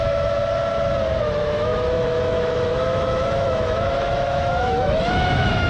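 FPV quadcopter's electric motors and propellers whining in flight, the pitch shifting with throttle, with a brief dip and then a sharp rise about five seconds in. Low wind rush on the onboard camera's microphone underneath.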